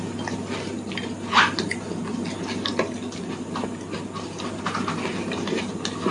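Toddler chewing a mouthful of food: faint, soft mouth sounds with scattered small clicks, one slightly louder about a second in.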